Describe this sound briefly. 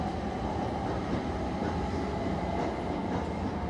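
Inside a Tokyo Metro 15000 series electric commuter train accelerating away from a station.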